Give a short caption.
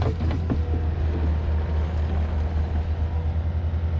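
Takeuchi compact track loader's diesel engine running steadily with a deep, constant hum while it pushes and spreads gravel.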